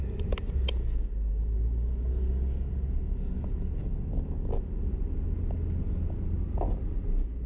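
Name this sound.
car interior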